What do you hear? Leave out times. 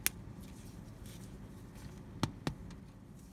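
Sharp clicks from the tail switch of a small aluminium flashlight being worked.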